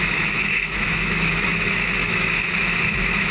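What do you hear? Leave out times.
A car driving steadily at highway speed: a constant mix of engine drone and tyre and road noise, with no revving.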